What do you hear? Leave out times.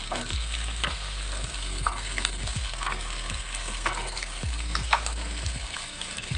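Cubed onion and capsicum sizzling in hot oil in a non-stick wok on high flame, stirred with a wooden spatula that scrapes and knocks against the pan in frequent short clicks.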